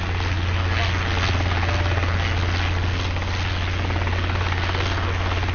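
Steady low drone and hiss of jet engines heard from inside an airliner cabin in flight.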